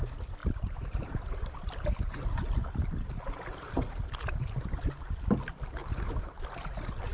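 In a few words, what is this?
paddle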